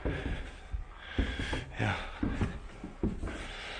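A man breathing heavily right at the microphone, with a few short dull knocks in between.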